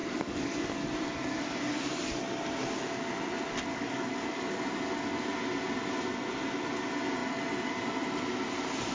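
Electric air blower keeping an inflatable bounce house inflated, running with a steady, constant hum.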